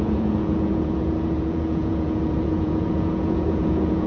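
Caterpillar hydraulic excavator's diesel engine running steadily, with a steady tone held over the low rumble.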